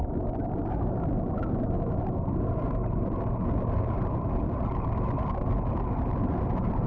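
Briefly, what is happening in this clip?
Water churning below a waterfall, picked up by an action camera held in the foaming pool.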